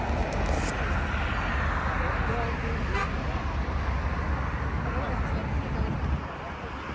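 City street ambience of road traffic passing close by, with a heavy low rumble and a hubbub of people's voices. The rumble drops away about two-thirds of the way through.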